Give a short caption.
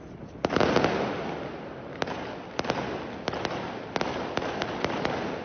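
Fireworks going off in a near-continuous barrage of sharp bangs, each one fading out.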